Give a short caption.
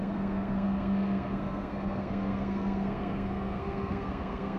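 Steady machinery hum from a passing 20,000-TEU container ship, with one strong low tone over a wash of noise.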